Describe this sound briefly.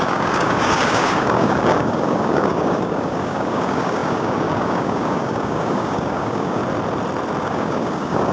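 Steady rush of wind and road noise from a vehicle moving fast.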